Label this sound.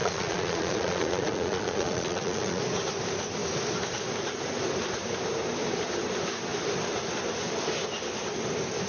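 freight train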